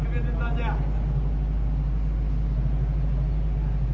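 Steady low drone of construction machinery at the tunnel works, with a person's voice briefly in the first second.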